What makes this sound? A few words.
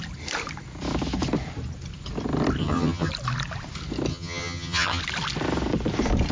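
water splash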